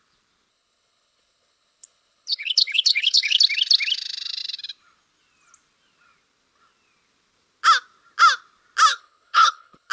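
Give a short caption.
Bird calls in a repeating pattern.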